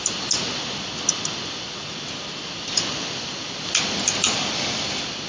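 Computer keyboard keys being typed: about a dozen faint, sharp clicks in small irregular groups over near-silent room tone.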